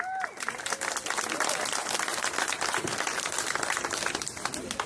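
Crowd applauding, with a few short high-pitched calls in the first second.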